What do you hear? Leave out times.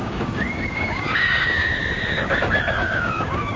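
Roller coaster train rumbling along its track at speed, with wind buffeting the microphone.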